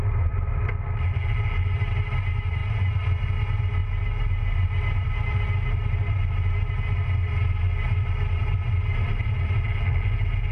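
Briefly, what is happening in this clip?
Wind rushing over the microphone and tyre rumble from a road bicycle descending, heavy and steady throughout.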